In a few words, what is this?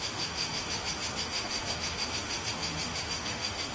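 cricket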